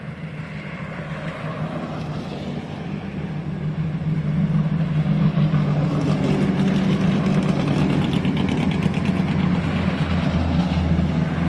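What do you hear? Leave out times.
Race-prepared touring cars climbing a hill-climb course one after another, their engines revving hard through a hairpin. The pitch rises and falls with each gear change as each car accelerates past.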